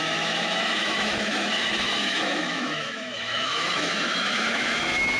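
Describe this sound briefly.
Lifted 4x4's engine revving under load as it climbs a rock ledge.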